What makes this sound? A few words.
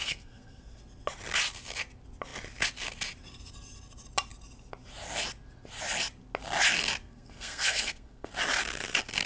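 knife scraping chalk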